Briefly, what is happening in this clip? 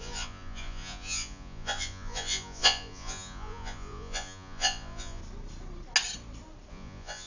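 A metal utensil stirring and clinking against a stainless steel pot of noodles.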